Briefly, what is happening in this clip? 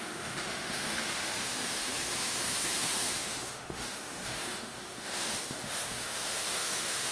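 Dry vapor steam cleaner blowing steam out through its floor tool.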